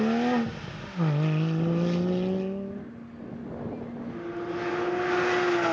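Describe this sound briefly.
Porsche 911 GT3's flat-six engine accelerating hard on track.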